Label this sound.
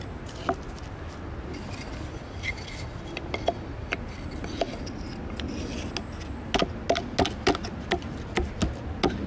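wood carving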